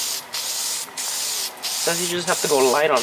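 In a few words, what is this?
spray can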